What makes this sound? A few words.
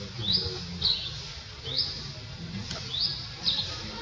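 bird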